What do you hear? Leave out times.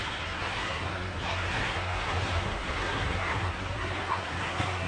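Wind on the microphone and water rushing along the hull of a boat moving slowly on calm sea, over the steady low hum of the boat's engine.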